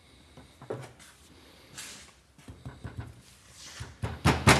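A few faint clicks and knocks of handling, then, about three and a half seconds in, a fast run of sharp hammer taps, about five a second, driving a new front axle seal into a John Deere 4300's cast-iron front axle housing.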